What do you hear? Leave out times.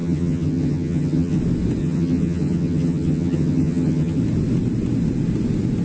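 Steady low drone inside the cabin of a Boeing 777-300ER in flight: engine and airflow noise heard from a window seat beside the wing and engine.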